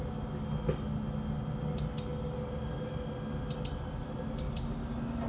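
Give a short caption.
Computer mouse buttons clicking: about nine quick press-and-release double clicks spread through, over a steady low hum.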